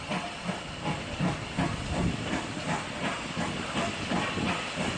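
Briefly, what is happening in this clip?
Steam tank locomotive drawing a train of coaches along the platform, steam hissing with a rhythmic beat, growing louder as it comes close and passes.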